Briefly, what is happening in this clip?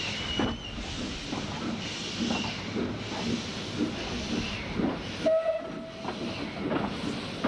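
Narrow-gauge Beyer Peacock 2-4-0 tank locomotive No. 11 'Maitland' pulling its train away, heard from a carriage: steam exhaust beats and hiss over the clatter of carriage wheels on the rails, the beats coming closer together as the train picks up speed.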